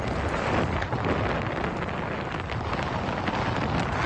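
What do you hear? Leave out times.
Wind buffeting the microphone through a moving vehicle's open window, over the low rumble of the vehicle driving on a dirt road.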